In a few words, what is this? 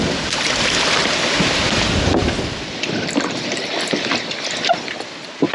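wind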